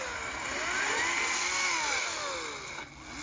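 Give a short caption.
HART 40-volt brushless cordless chainsaw cutting a tree limb in a series of runs. Each run is a motor-and-chain whine that rises as the trigger is pulled, holds steady and winds down on release, with two brief breaks early on.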